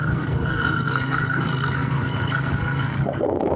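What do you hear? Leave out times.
Motorcycle running at a steady speed.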